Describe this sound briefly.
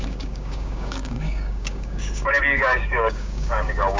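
Steady low rumble of wind.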